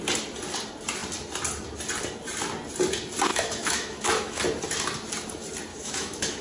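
Raw pomfret steaks tossed in a stainless-steel pot to coat them in turmeric and salt: wet slaps and knocks of the fish pieces against the metal, about three a second, the loudest about three seconds in.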